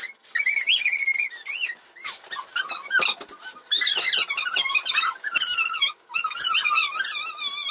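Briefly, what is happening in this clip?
High-pitched squealing and shrieking voices in quick, irregular bursts during rough play.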